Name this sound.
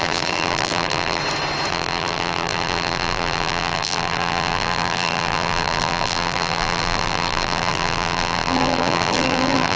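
truck engine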